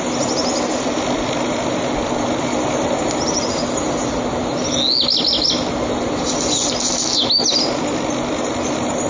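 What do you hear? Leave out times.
A songbird singing short, high phrases of quick falling notes, about five in all, in two groups with a long gap between them, over a steady low background hum.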